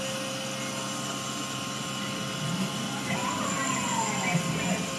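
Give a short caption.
Langmuir Systems MR-1 CNC mill's spindle running a 4 mm four-flute end mill at 8,000 rpm, slotting full width through CPM 154 stainless steel under coolant spray: a steady cutting whine with a held tone over the spindle and coolant noise.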